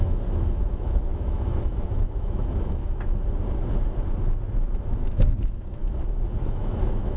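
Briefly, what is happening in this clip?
Steady low rumble of a car's engine and tyres on an icy, snow-covered road, heard from inside the moving car.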